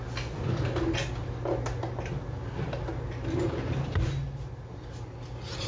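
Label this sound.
whisk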